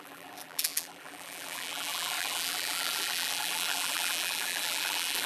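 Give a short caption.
A few light clicks.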